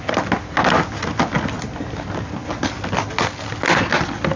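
Cardboard doll box with a clear plastic window being pulled apart by hand: irregular crinkling and tearing, with louder rips about half a second in and again about three and a half seconds in.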